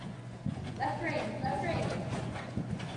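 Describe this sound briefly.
A ridden horse's hoofbeats on the sand footing of an indoor arena, a series of irregular dull thuds.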